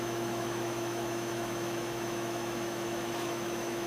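Steady electrical hum with a faint hiss, unchanging throughout.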